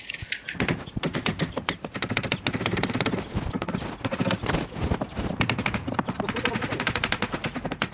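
Rapid run of sharp wooden knocks, many a second, as a wooden panel is tapped down into the mortise-and-tenon joints of a wooden TV stand frame. It starts about half a second in and goes on almost to the end.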